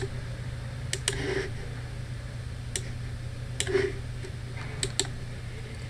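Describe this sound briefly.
Computer mouse clicking.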